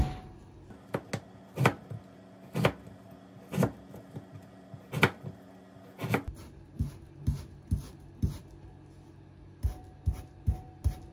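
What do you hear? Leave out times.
Kitchen knife cutting a daikon radish on a wooden cutting board.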